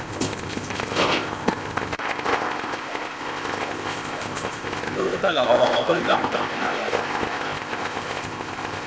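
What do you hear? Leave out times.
Steady rain pattering on an umbrella close to the microphone.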